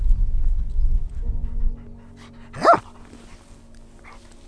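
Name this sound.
dog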